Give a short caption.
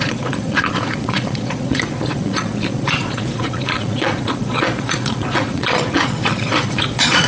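A person chewing a mouthful of tteokguk (Korean rice cake soup), with irregular mouth clicks and smacks.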